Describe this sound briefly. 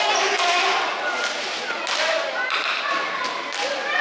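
Rink hockey play: sharp clacks of sticks striking the ball and knocking on the floor, repeated irregularly, with players' voices calling out over them.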